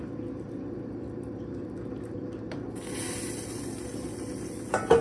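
A black plastic spatula stirring and scraping beef slices in simmering soy-sauce gravy in a nonstick pan, with two sharp knocks against the pan a little before the end.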